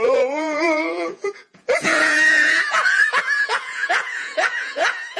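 Children laughing and squealing: a wavering high squeal, a short shriek about one and a half seconds in, then quick giggling laughter.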